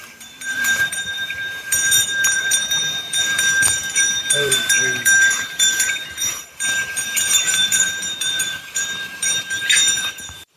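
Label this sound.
cattle bell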